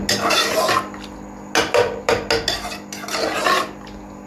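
Metal spoon scraping and clinking against the sides and bottom of a pot as thick carrot halwa is stirred while its milk cooks down. It comes in several bursts of quick knocks with short pauses between them.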